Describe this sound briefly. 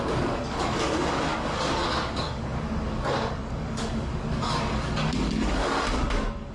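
Busy commercial dish room: a dish machine running with a steady low hum, under frequent clattering of dishes, trays and steel ware being handled on stainless steel counters.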